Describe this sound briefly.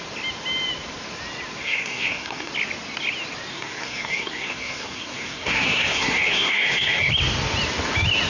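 Many small birds chirping and singing in a dawn chorus.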